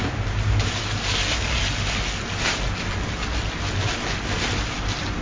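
Plastic bag and bubble wrap rustling and crinkling as an object is unwrapped by hand, in irregular bursts over a low steady hum.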